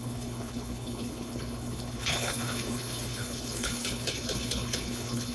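Breakfast sausage crumble sizzling in its hot fat in an enameled pot, with a metal spoon scraping and clinking against the pot several times, the loudest clink about two and a half seconds in. A steady low hum lies underneath.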